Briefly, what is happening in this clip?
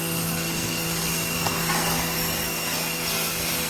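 Electric pressure washer running steadily, its motor humming under the hiss of the water jet spraying a dog's coat and the concrete floor.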